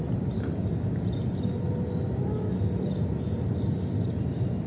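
A cat drinking from a dripping pipe: faint, scattered small ticks of dripping water and licking over a steady low background rumble.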